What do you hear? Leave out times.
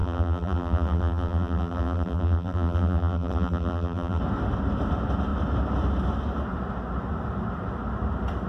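Motor yacht's engine running steadily at low manoeuvring speed, a deep drone heard from inside the helm cabin.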